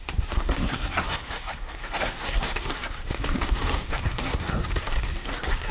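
Mountain bike descending a rough trail: rapid, irregular knocks and rattles from the frame, chain and suspension over the rough ground, over a constant low rumble.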